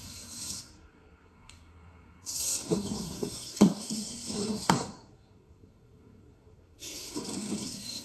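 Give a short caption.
Raspberry Pi quadruped spider robot walking and turning on a wooden floor: its hobby servo motors buzz and whine while its plastic legs tap and clatter on the boards.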